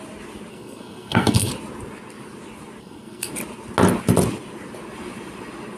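Sharp clinks of small metal crafting tools being handled: a quick pair about a second in, then a faint one and a louder cluster around three and a half seconds in.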